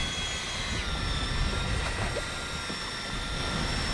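Boat's outboard motor running steadily with a thin high whine that steps down slightly in pitch about a second in, over a heavy low rumble of wind on the microphone.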